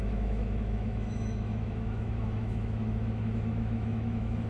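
Scania K230UB city bus's diesel engine and drivetrain running steadily under way, heard from inside the passenger cabin as a steady low hum.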